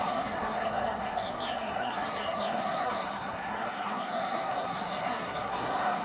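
Steady drone of distant road traffic, with small birds chirping faintly in the middle.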